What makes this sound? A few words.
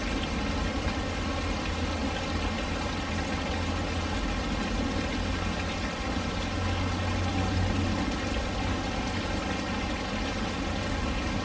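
rain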